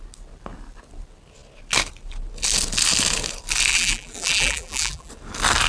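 Dry, cut soap strips crushed in the hand: after a quiet start, a run of crisp crunches begins about one and a half seconds in, some six or seven of them, the loudest near the middle.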